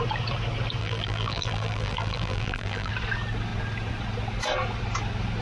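Water trickling and splashing from a pipe into a plastic tub, with scattered small drips. About four and a half seconds in there is one short, loud slap.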